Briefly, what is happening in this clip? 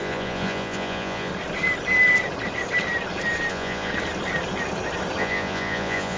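Outdoor ambience: a steady low background hiss.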